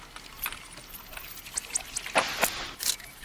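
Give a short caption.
Liquid dripping and trickling: many small scattered drips over a faint steady hiss.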